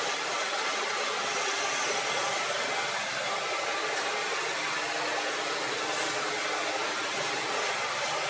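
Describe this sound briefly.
CamVac CGV336-4 dust extractor running on both motors, a steady, even rush of motor and air noise through the hose at the lathe, with a pen blank being turned on the lathe.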